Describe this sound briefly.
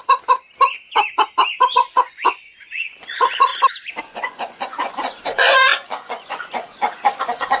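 Fowl calling loudly.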